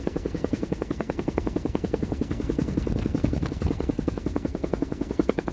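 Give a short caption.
Helicopter rotor chop and turbine engine heard from inside the cabin.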